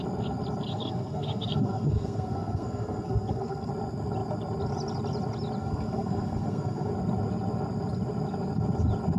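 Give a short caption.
Outdoor wetland ambience over a steady low drone.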